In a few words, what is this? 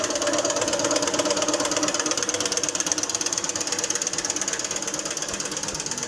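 machinery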